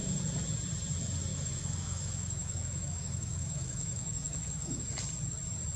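Outdoor ambience: a steady low rumble with a constant high-pitched insect drone over it, and one brief click about five seconds in.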